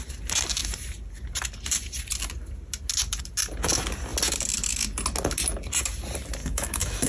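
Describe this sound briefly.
Handling noise from a bag strap being fitted to a small crossbody pouch: rustling and crinkling, with scattered sharp clicks as the strap's metal clip hooks are worked onto the bag.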